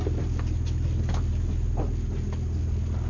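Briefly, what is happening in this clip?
Fishing boat's engine running steadily as a low hum, with scattered light clicks and knocks over it.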